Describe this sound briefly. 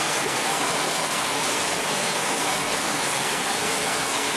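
Falling water making a steady, even rush.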